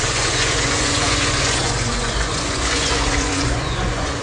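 A small engine or motor running steadily under a rushing noise.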